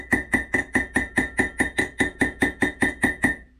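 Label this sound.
hammer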